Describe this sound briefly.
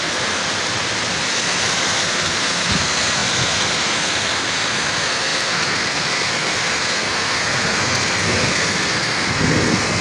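Heavy rain pouring steadily in a windstorm, a dense unbroken hiss.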